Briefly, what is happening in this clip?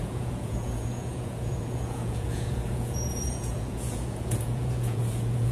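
Commercial tumble dryer running with a steady low hum as soft toys tumble in its drum.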